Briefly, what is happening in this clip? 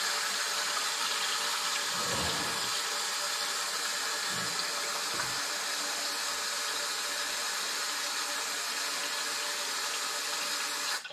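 Water poured into glass mason jars of cooked soybeans, with a few sharp clinks of glass.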